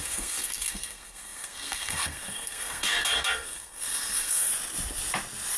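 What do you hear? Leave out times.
Cooking pot and kitchen utensils clinking and clattering as spices go in.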